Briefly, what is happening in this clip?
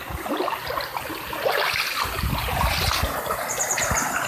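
Footsteps crunching and rustling through dry leaf litter and low plants, over the trickle of a creek's running water.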